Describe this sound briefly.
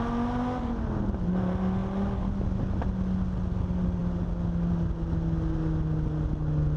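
2006 Dodge Viper SRT-10's 8.3-litre V10 engine under way.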